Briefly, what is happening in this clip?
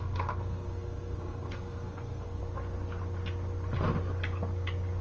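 Steady low electrical hum.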